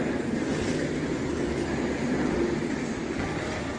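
Railway station hall ambience: a steady, loud rumbling wash of noise with no single clear event.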